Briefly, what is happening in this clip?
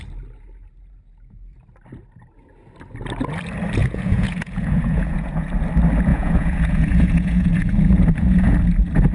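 Light splashing of lake water close to a camera at the water's surface.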